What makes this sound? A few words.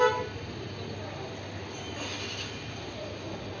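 car horn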